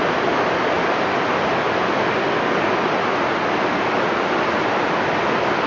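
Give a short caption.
Steady rushing of the whitewater at Lava Falls, a big Colorado River rapid, heard from the bank above it.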